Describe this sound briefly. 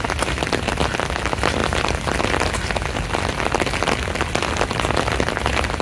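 Steady rain falling, a dense even spatter of individual drops hitting hard surfaces.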